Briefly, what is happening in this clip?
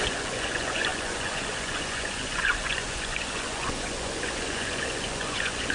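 River water heard through a submerged underwater camera: a steady muffled rush with faint crackles and ticks.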